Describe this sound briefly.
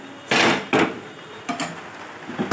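A metal spoon scrapes and clinks against an aluminium pressure cooker pot as cooked potato curry is scraped out into a stainless steel bowl. It comes in several short bouts.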